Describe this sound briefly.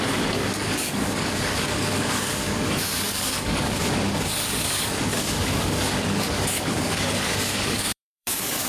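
Factory floor noise from cable-making machinery: a steady low hum under a hiss, with scattered faint clicks.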